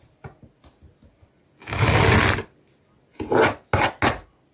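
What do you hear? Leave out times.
Hands scraping up cake crumbs from a wooden board and pressing them onto the sides of a cake: light scrapes and ticks with several short rustling bursts.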